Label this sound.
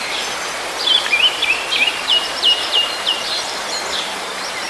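river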